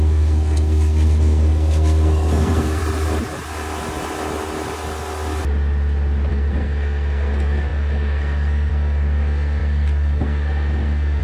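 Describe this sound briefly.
Tohatsu 9.8 hp outboard motor running steadily at speed on a small inflatable boat.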